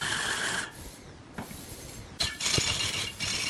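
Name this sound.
wood lathe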